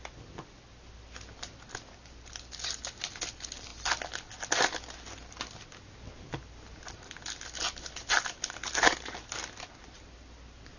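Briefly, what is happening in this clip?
Foil wrappers of Topps baseball card packs crinkling and tearing as the packs are ripped open and the cards handled.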